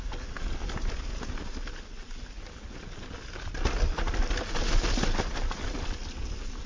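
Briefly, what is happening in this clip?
Mountain bike riding a downhill dirt trail: tyre noise over dirt and leaves with wind rushing across the microphone.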